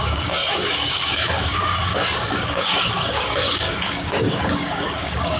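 Metal spoon stirring a simmering potato-and-chickpea gravy in a kadhai: a soft steady sizzle with the spoon scraping through, and one sharper knock of the spoon on the pan late on.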